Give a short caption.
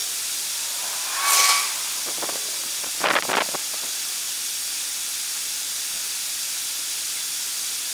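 Steady hiss of a creek's rushing water.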